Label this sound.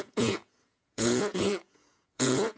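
goat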